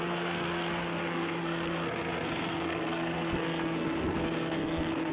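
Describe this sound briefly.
Hovercraft under way, heard from on board: its engine and propeller fan give a loud, steady drone with a constant hum that holds its pitch throughout.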